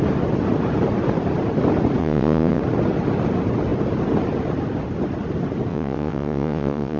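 Strong wind blowing across the microphone: a steady, loud, low rushing noise.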